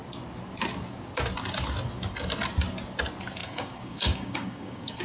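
Typing on a computer keyboard: irregular key clicks in short runs with brief pauses between them.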